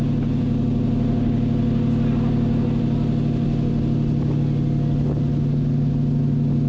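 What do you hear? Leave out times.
Passenger ferry's engines droning steadily: a deep, even hum of several low tones under a rushing hiss of wind and churning water.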